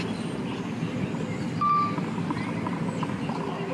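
Tennis court practice background with no ball strikes. Faint background voices, and one short, steady high squeak about two seconds in.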